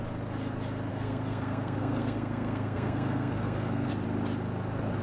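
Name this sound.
motor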